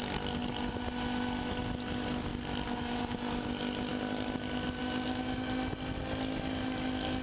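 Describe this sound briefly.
Kawasaki ZX-10R's inline-four engine heard from the rider's seat.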